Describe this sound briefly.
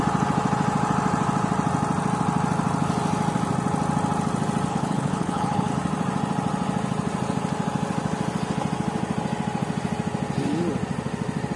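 Motor of a long wooden river boat running steadily at an even pitch as it crosses the river, slowly fading as it moves away.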